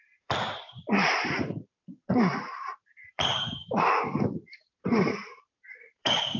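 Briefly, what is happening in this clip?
A man's heavy breathing from the exertion of burpees.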